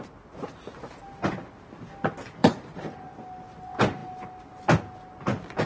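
A string of car doors shutting, about ten sharp knocks at uneven spacing, with a faint steady tone under the middle of the run.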